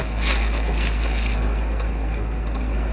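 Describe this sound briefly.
Steady low rumble of a car on the move, heard from inside the cabin: engine and road noise. It starts abruptly a moment in.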